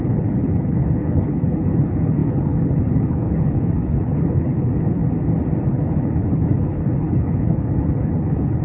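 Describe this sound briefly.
Cabin noise of an Airbus A319 heard beside the wing-mounted engine while descending on approach: a steady rumble of engine and rushing air with a steady hum running through it.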